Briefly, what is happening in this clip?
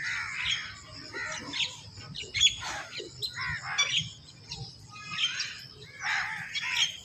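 Many birds chirping and calling, short calls following one another without a break, over a steady high-pitched whine.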